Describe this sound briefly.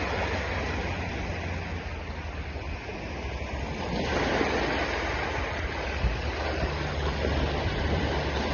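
Small waves breaking and washing up a sandy beach.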